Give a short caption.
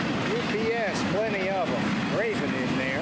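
Florida East Coast Railway intermodal freight train passing close by: a loud, steady rolling noise of loaded freight cars and steel wheels on the rails that keeps up without a break.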